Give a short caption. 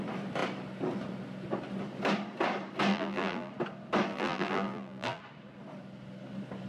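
TESCAR CF3 mini piling rig running with a steady engine-and-hydraulic hum.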